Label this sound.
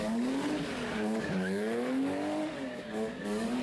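car burnout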